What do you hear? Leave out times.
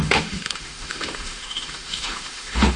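Scattered knocks, clinks and thuds of cookware and containers being handled.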